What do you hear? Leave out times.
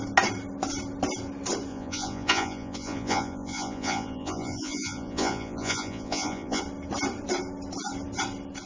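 Wooden spatula scraping and tapping against a nonstick frying pan as dry semolina and chopped nuts are stirred while they roast: a quick, irregular run of light clicks and scrapes.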